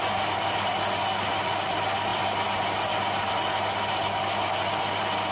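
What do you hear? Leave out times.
Metal lathe running steadily, its motor and gearing humming, while a boring bar takes a light cut in the bore of a brass flywheel.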